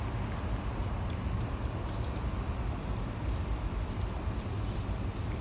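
A kitten eating soaked food from a bowl: small wet lapping and chewing clicks, scattered and irregular, over a steady low rumble.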